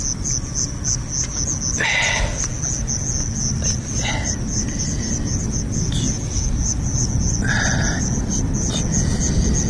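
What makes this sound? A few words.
cricket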